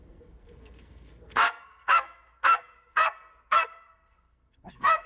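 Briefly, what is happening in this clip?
Jack Russell terrier barking.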